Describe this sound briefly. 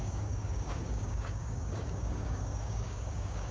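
Shoreline ambience: a steady high insect buzz over wind rumbling on the microphone and a wash of surf.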